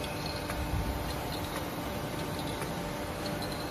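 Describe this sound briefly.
Aluminium tube latexing and packaging machine running: a steady mechanical hum from its motors and blower.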